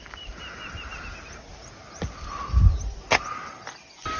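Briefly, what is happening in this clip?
Whining from construction work, a thin high tone that drifts and wavers in pitch.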